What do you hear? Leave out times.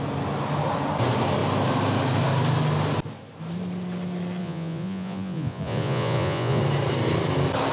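Low engine hum of motor vehicles running nearby, drifting and bending in pitch, over general outdoor background noise. It changes abruptly several times.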